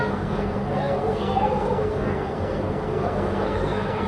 Leopld ha-Sheni St, Acre, Israel - Neigborhood in Acre
3 May 2018, 13:30